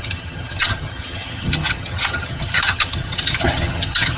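Small plastic wiring connectors clicking and rattling as they are plugged into the back of a car multimedia head unit: a scatter of short, irregular clicks.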